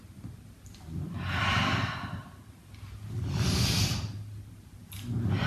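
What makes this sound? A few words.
breathing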